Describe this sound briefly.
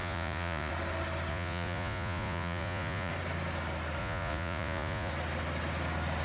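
Nissan Patrol off-roader's engine running steadily under load in mud, with a strong low drone.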